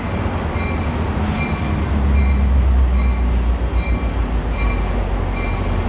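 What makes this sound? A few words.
steam train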